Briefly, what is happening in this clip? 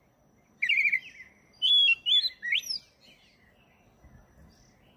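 Black-breasted oriental magpie-robin (kacer) singing: rapid, varied phrases of chirps, trills and whistles, coming in bursts with short pauses between them.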